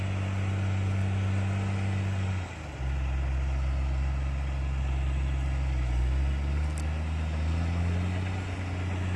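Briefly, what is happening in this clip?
JCB Fastrac 3230 tractor engine running under load as it pulls a rear-mounted rotary tiller through the soil.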